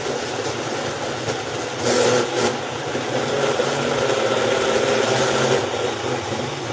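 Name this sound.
electric motor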